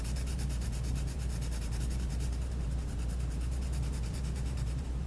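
Black permanent marker rubbing back and forth on paper as a section is coloured in: a fast, even run of scratchy strokes, several a second, over a steady low hum.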